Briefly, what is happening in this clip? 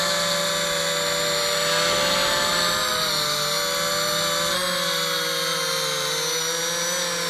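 Brushless motors and propellers of a 250-size FPV quadcopter, heard from a camera mounted on its frame.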